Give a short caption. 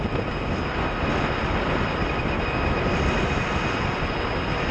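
Wind rushing over the microphone and tyre noise from an Energica Ego electric motorcycle cruising at road speed, with a faint, steady high whine above the rush.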